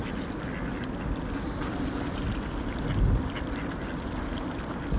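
Mallard ducks quacking now and then over a steady background hiss, with a low thump about three seconds in.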